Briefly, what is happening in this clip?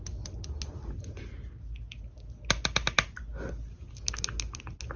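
ASMR makeup tapping: light clicks and taps of a makeup brush and long nails on a plastic blush palette as the brush is worked into the blush.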